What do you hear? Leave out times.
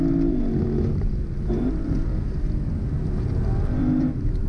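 Lexus LC500's naturally aspirated 5.0-litre V8 accelerating through the gears, its pitch climbing in each gear and dropping at each upshift of the 10-speed automatic, several times, over a steady low rumble of road noise.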